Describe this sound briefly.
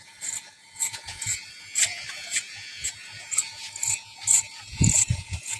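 Barber's scissors snipping hair in a run of short, crisp, irregularly spaced snips, a few soft low knocks among them.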